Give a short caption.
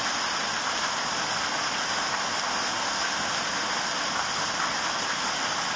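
Steady hiss throughout.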